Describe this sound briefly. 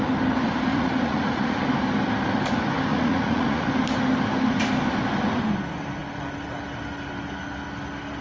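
Heavy machinery engine running steadily.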